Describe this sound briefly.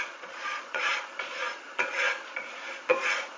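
Food-prep sounds.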